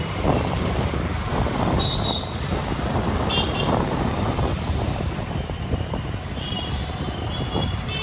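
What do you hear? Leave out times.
Dense city traffic of motor scooters, motorbikes and cars moving close by, with a steady low rumble.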